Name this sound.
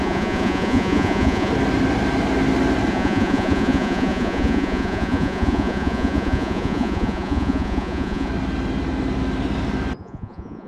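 fire engine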